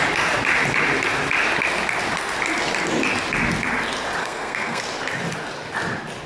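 Congregation applauding, a dense patter of hand claps that thins and fades away near the end.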